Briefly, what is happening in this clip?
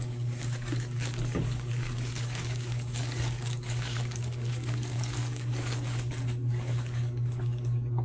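Plastic courier pouch crinkling and rustling as it is torn open and pulled off a cardboard box.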